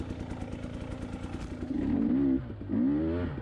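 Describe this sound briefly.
A KTM 300 TPI two-stroke single-cylinder dirt bike engine under a rider on rough trail, revving up and easing off again and again.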